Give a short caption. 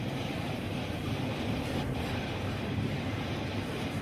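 BNSF double-stack intermodal freight train rolling past close by.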